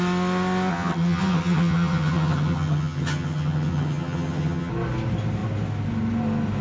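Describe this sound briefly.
Race car engine heard from inside its stripped, roll-caged cabin, climbing in pitch under acceleration, holding high.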